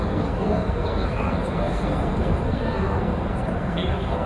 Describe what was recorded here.
Voices, water, a sneeze, a bell - the inner city of Aarau